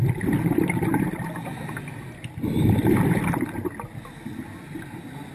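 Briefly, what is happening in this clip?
Scuba breathing underwater.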